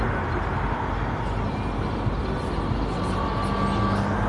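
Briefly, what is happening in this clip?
A vehicle engine running with a low steady hum, heard over constant outdoor noise.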